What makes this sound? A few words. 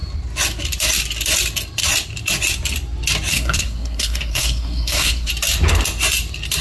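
vegetable peeler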